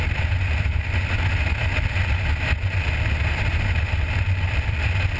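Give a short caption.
A 1977 Corvette's V8 running steadily at cruising speed, a constant low rumble mixed with road and wind noise. It is heard from a camera mounted outside on the windshield, so wind on the microphone colours the sound.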